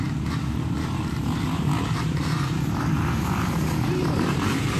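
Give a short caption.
Several off-road dirt bikes ride past one after another, their engines revving up and down over uneven muddy ground.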